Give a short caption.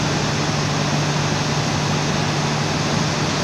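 Cotton spinning mill machinery running: a continuous even whir and hiss over a low steady hum.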